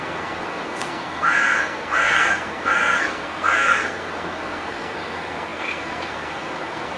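A bird calling four times in a row, each call about half a second long, over a steady background hum.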